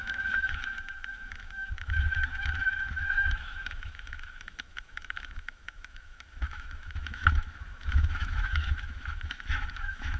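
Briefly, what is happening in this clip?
Mountain bike running down a rocky trail, heard from a camera mounted on the rider: wind buffets the microphone, and the tyres and frame clatter over loose stones with many short knocks. A steady high buzz fades in and out.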